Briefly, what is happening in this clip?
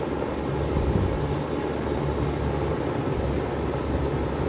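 A 3-ton Bard wall-mounted heat pump running steadily in cooling mode: a constant low hum from the compressor, with the fan blowing through the unit.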